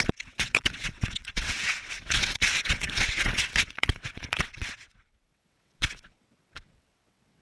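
Snow crunching and scraping against the camera, with a dense run of sharp knocks and crackles that cuts off about five seconds in, followed by a few single knocks.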